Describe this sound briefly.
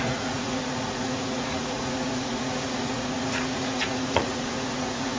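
Kitchen knife cutting raw chicken on a plastic cutting board, the blade tapping the board a few scattered times, over a steady low hum.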